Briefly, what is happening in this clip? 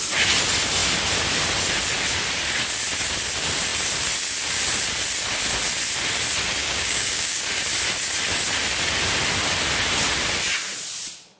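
MIG welder laying a quick run of about ten short tack welds along a car body seam, each a brief crackling burst.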